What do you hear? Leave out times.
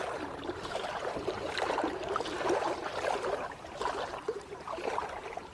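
Seawater sloshing and splashing close to the microphone in shallow sea, an irregular, continuous patter of small splashes and gurgles.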